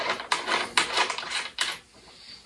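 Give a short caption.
Hands working small hardware and cable at a battery's terminal posts.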